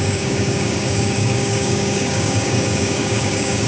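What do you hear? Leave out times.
Water-drop type wood sawdust hammer mill running under load with its discharge belt conveyor: a loud, even machine noise with a steady hum.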